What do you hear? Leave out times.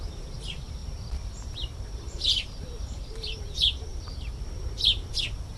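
House sparrows chirping.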